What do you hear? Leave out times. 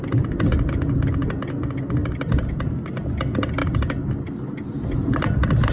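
Car driving over an icy, slushy road, heard from inside the cabin: a steady low road rumble with irregular ticking and clicking throughout.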